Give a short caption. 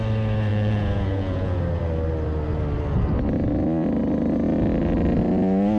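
Dirt bike engine heard from the rider's seat, revving up and dropping back several times as the bike accelerates and shifts over a dirt track, with wind noise.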